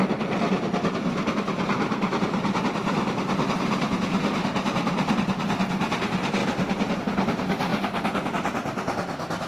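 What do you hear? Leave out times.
Steam locomotive working under full steam, its loud exhaust beats coming quick and continuous as it approaches and passes.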